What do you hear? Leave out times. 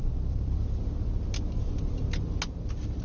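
Steady low rumble of a car driving slowly, as picked up by a dashcam mic inside the car: engine and road drone.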